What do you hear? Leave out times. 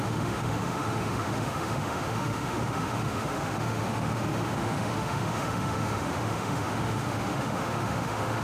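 Steady outdoor rumble and hiss with no clear single event.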